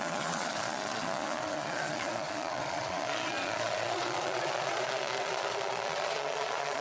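A pack of short-track stock cars racing together, their V8 engines running hard at high revs. It is a steady, loud drone of several overlapping engine notes that drift gently up and down in pitch.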